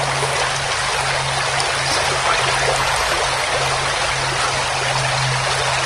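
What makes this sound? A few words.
river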